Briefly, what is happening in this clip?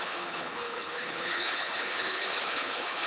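A few light clicks of small metal parts being handled.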